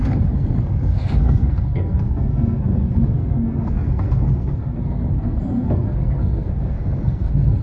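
Beninca Bison electric sliding gate motor running, driving the wooden sliding gate along its track with a steady low rumble. The gate is travelling again after the obstacle has cleared the laser safety zone.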